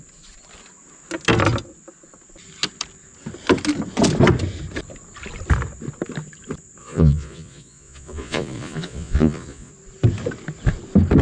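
Irregular knocks and thumps on the hull of a small fibreglass boat as it is handled and shifted on the water, loudest about one and a half seconds in and again near the end.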